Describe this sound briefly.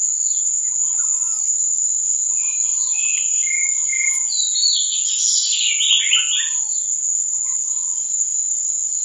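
Insects droning steadily at a high pitch, with short bird chirps over them.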